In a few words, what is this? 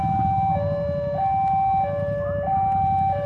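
level crossing alarm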